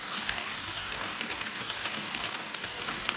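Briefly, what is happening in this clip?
HO-scale model E5-series Shinkansen train running past on sectional track: a steady rolling hiss.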